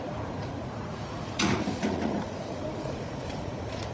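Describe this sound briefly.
Plastic parts of a Samsung mini-split indoor unit clicking and knocking as the control box cover is handled and fitted back on: a few sharp clicks.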